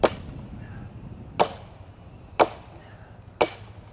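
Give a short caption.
An axe chopping at the limbs of a felled tree.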